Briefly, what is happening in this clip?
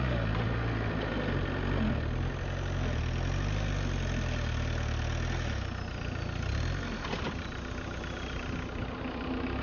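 Homemade 4x4 tractor's engine running while its front loader is worked, with a whine that rises and falls in pitch.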